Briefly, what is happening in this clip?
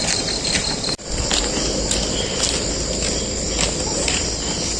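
Night chorus of crickets and other insects: a steady high-pitched shrill.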